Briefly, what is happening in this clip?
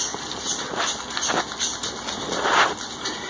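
A hand rubbing shampoo into a cat's wet fur: soft rubbing and handling noise.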